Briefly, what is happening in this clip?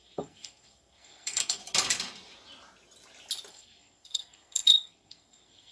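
Metal kitchen things clinking and clattering: tongs and jar lids knocking against stainless steel pots in a few short, sharp bursts.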